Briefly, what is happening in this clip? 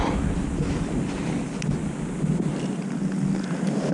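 Handling noise as a freshly caught crappie is held and unhooked on the ice.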